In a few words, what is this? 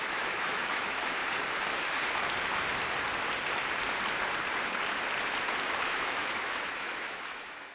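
applause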